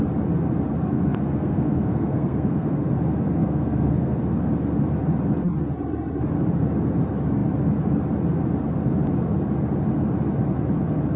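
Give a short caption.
A steady, low, even rumbling drone with no distinct strokes or tones.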